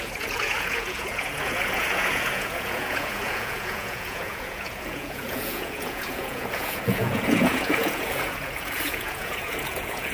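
Small sea waves washing and splashing against shoreline rocks, swelling and ebbing, with a louder low surge about seven and a half seconds in.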